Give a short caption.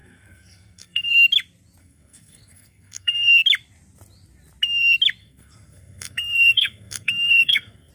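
Tailorbird calling.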